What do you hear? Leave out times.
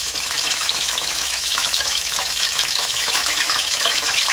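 Battered chicken feet deep-frying in hot oil in an aluminium kadai: a dense, crackling sizzle of many fine pops, with steel tongs now and then touching the pan as the pieces are turned.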